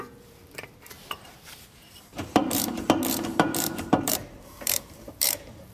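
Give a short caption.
Ratchet wrench clicking on a socket as the rear wheel hub's retaining bolts are undone, with clinks of tool on metal.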